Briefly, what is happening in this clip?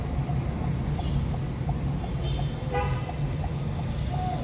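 Steady low drone of a car driving through city traffic, heard from inside the cabin, with short car horn toots from surrounding traffic.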